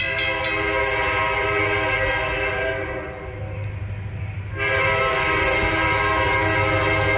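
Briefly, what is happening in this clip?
Multi-chime air horn of a diesel locomotive blowing the grade-crossing signal: two long blasts, a short one and a long one.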